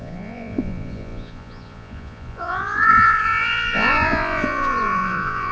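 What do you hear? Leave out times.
Stray cats caterwauling in a standoff.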